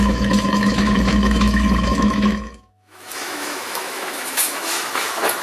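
Tap water running from a drinking-water faucet into a stainless-steel vacuum flask, a steady gushing fill for about three seconds that cuts off suddenly. Afterwards there is quieter background with a couple of light clicks.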